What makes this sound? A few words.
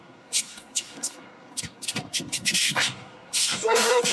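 forging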